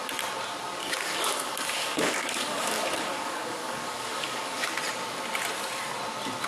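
Light knocks and scrapes of a small figure being tipped over and dragged across a wooden stage floor on the end of a fishing-rod line, the loudest knock about two seconds in, over a steady hiss.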